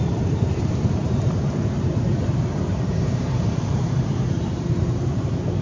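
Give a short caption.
Steady low rumbling outdoor background noise, with no monkey calls heard.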